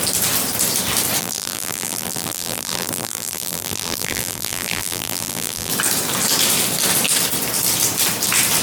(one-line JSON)
{"title": "wülfrath, hammerstein, im zeittunnel, ausgang", "date": "2008-06-24 22:53:00", "description": "frühjahr 07 morgens - regenwassser einlauf im \"zeittunel\" nahe dem grubenausgang - hier ohne exponate\nproject: :resonanzen - neandereland soundmap nrw - sound in public spaces - in & outdoor nearfield recordings", "latitude": "51.29", "longitude": "7.05", "altitude": "200", "timezone": "Europe/Berlin"}